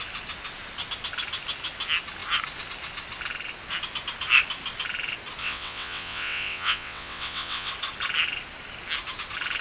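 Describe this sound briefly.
Frogs calling in a chorus at night.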